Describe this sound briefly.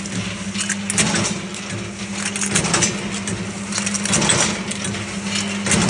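Impact-type walnut cracking machine running: a steady motor hum under a dense clatter of sharp knocks and cracks.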